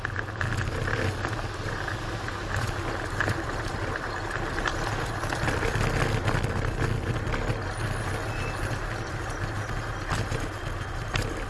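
Steady traffic and road noise with a low rumble, heard from an electric kick scooter on the move.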